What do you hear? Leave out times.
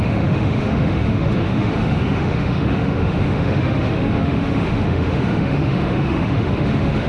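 A container ship's side thruster running, a loud, steady, even rumble as it pushes the ship round to turn it.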